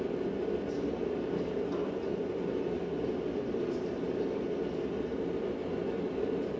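Gas forge burner running with a steady, unbroken rushing noise.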